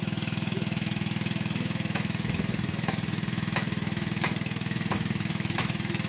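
Small engine-driven water pump running steadily, with a series of sharp knocks, about one every two-thirds of a second from about two seconds in, as a wooden plank is struck on top of the PVC well-casing pipe to drive it down.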